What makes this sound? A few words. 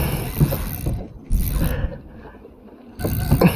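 fishing reel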